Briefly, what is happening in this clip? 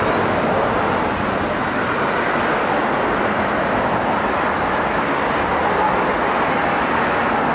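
Busy street traffic: a steady wash of tyre and engine noise from passing cars.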